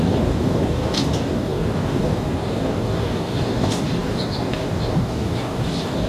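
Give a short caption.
Outdoor ambience.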